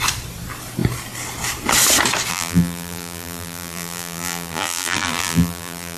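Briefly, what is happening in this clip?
Paper one-dollar bills rustling as they are moved one at a time off a hand-held stack.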